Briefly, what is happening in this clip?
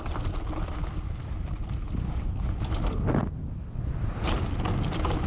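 Wind buffeting the microphone at speed over the rumble and rattle of a mountain bike's tyres and frame on a rough dirt downhill trail.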